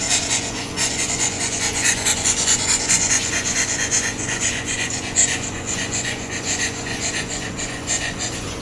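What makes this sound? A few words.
dog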